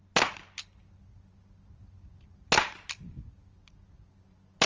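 Umarex Glock 17 Gen5 .43-calibre CO2 paintball pistol firing three single shots about two seconds apart, each a sharp pop followed a moment later by a fainter click.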